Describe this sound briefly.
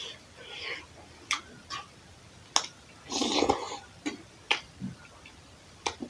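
Mukbang eating sounds of dry roti and potato curry: scattered sharp lip smacks and wet chewing clicks.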